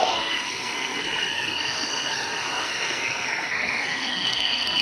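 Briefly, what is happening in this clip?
Small electric fan running, a loud steady airy whine with a couple of steady tones.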